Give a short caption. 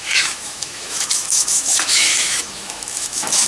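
A knife sawing slices off a roast leg of goat on a wooden cutting board, short scraping strokes with scattered light clicks of metal on the board.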